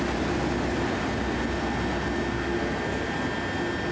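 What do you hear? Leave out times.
Class 37 diesel locomotives' English Electric V12 engines working hard as the train pulls out of the platform, with the coaches rolling past in a steady, loud drone.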